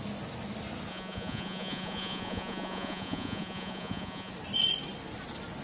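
Steady low rumble of motor-vehicle traffic, holding an even level throughout, with faint voices in the background.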